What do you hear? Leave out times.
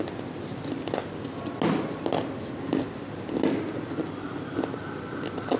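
Mouth crunching and chewing on dry multani mitti (fuller's earth clay).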